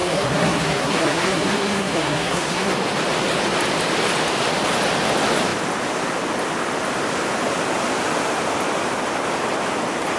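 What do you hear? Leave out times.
Steady rush of ocean surf, an even noise with no distinct barks or voices standing out.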